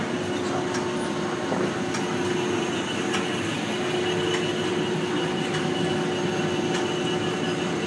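Steady hum of printing-press room machinery, with a constant low tone and a few faint ticks.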